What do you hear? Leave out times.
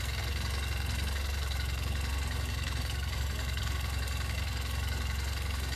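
Vehicle engine running steadily.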